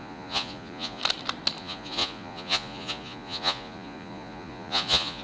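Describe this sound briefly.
3x3 Rubik's cube being turned fast, its plastic layers clicking in quick irregular runs.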